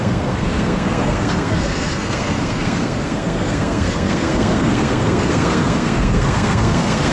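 Steady rushing noise of wind buffeting the microphone over moving floodwater, growing a little louder about halfway through.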